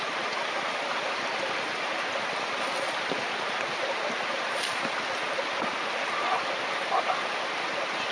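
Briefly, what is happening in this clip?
A stream running with a steady rush of water.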